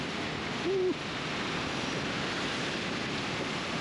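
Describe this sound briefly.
Wind rushing over the rider's microphone mixed with traffic and road noise while riding a scooter slowly through a jam.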